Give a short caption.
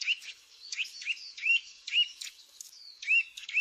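Eurasian nuthatch calling.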